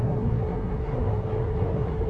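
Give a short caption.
JR Hokkaido 733 series electric train (motor car MoHa 733-1002) running between stations, heard from inside the car: a steady deep rumble of wheels on rail with a faint motor tone and a few faint clicks.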